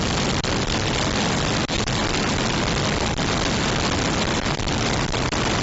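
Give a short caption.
Yamaha R3's parallel-twin engine running at highway speed, buried in heavy wind noise buffeting the microphone: a loud, steady rush without a break.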